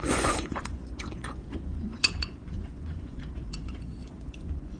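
Eating instant noodle soup with a metal fork from a glass bowl: a short noisy slurp-like burst at the start, then quiet chewing and scattered light clicks of the fork against the glass, the sharpest a little past two seconds in.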